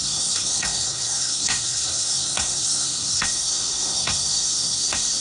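A hammer striking bricks in a steady rhythm, about one sharp strike every second, over a constant high-pitched buzz of summer insects.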